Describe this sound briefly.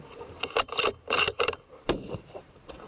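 Rifle handling: clicks and metallic rattles, like a bolt being worked.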